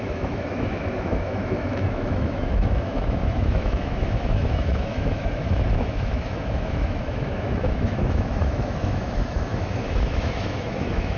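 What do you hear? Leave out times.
Steady rumble of a moving open golf cart: tyre, motor and wind noise at a constant pace.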